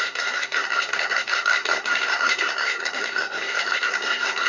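Wooden guiro scraped rapidly back and forth with a stick: a fast, continuous rasp of clicks with a steady ringing pitch from the hollow body underneath.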